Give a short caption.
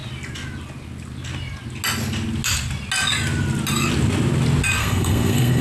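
Metal spoons clinking and scraping against plates and bowls as people eat.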